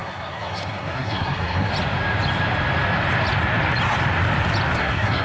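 Boeing C-17 Globemaster III's four turbofan engines running at taxi power, a deep rumble with a thin steady whine that grows louder as the aircraft comes nearer.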